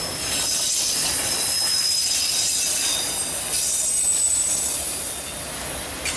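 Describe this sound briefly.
Freight train of autorack cars rolling past on a curve: the wheel flanges squeal against the rail in several high-pitched tones that come and go and shift in pitch, over a steady rumble of the wheels on the track.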